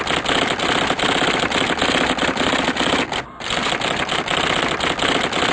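Typewriter keys clacking in a quick, steady run of strikes, about four or five a second, with one brief pause partway through.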